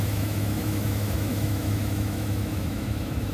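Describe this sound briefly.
Diesel railcar express train pulling away: its underfloor engines and wheels running on the rails.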